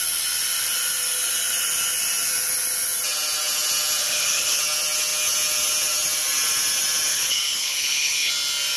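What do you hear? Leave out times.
Electric angle grinder with an abrasive disc grinding the steel edge of a shovel blade: a steady hiss of the disc on metal over a high motor whine.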